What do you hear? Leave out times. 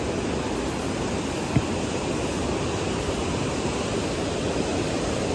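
Steady rushing of a river, with a few brief knocks.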